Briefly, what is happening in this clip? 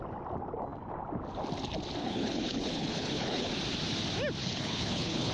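Breaking whitewater rushing and splashing around a surfboard, heard from right at the water surface, with wind buffeting the microphone.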